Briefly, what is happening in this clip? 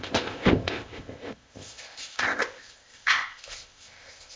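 A plastic tub being handled with scraping and a couple of knocks.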